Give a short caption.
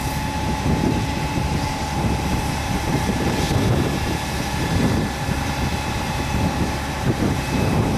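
Multilift truck's diesel engine running under load, driving its hydraulic lifting arm as it hoists a full sugar cane bin, with a steady whine over a low rumble.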